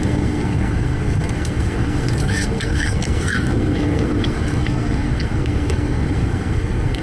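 Soft freezer frost crunching as it is worked: a cluster of sharp crackles about two and a half seconds in, then a few scattered ticks.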